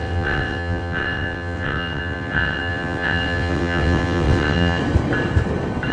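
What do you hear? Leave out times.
GO Transit commuter train passing with its 200-series cab car leading.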